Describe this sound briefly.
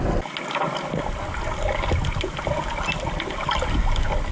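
Underwater sound picked up by a GoPro in its waterproof housing: a continuous wash of gurgling water and bubbles as snorkelers swim.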